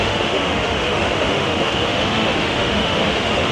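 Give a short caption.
Steady rush of a small waterfall and mountain stream.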